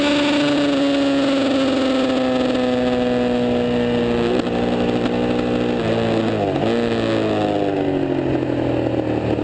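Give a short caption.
Suzuki race motorcycle's engine heard from an onboard camera at racing speed. The revs climb and fall through the gears and corners.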